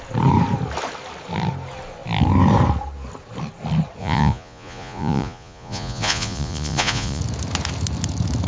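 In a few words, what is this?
campfire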